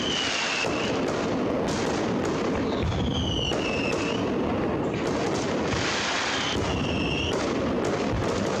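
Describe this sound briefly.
Fireworks display: a dense, continuous crackle and rumble of bursting shells, punctuated by sharp bangs.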